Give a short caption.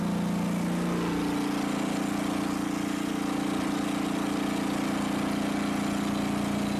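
Kohler Magnum 8 single-cylinder engine on a Troy-Bilt Horse rototiller running steadily on a newly replaced fuel pump, after a no-start caused by a bad pump.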